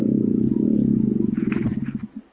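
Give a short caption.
A man's powerful, deep, gravelly growl in a demonic-voice character, recorded through a computer microphone.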